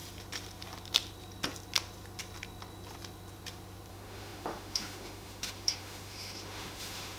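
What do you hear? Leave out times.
Rose petals being plucked by hand and dropped into a stainless-steel tray.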